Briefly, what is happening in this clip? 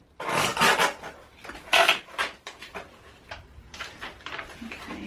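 Cardboard packaging being handled: a boxed lamp sliding and scraping out of a corrugated shipping box, with several short scrapes and rustles of cardboard flaps and insert.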